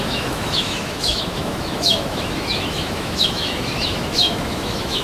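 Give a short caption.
Several garden songbirds chirping in quick, repeated short notes.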